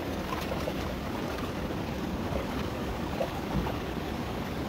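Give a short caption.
Shallow, rocky mountain stream running steadily over stones, with a few short splashes as hands work in the water.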